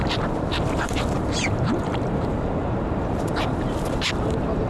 Quai Lucien Lombard, Toulouse, France - at the water’s edge
gull, duck, sound of water
at the water’s edge, walker speaks, noise from the city and traffic in the background
Capatation ZOOMH6